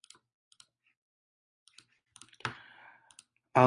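Several short, sharp clicks of a computer mouse, spread over the first two seconds, then a brief hiss. A recorded voice begins at the very end.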